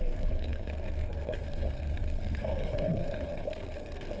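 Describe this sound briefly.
Underwater ambience picked up by a camera in its housing: water noise over a steady low pulsing throb.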